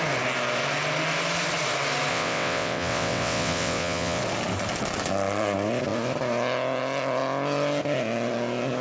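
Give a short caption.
Peugeot 208 rally car engine pulling hard through the gears: its pitch climbs and drops sharply at each shift several times over.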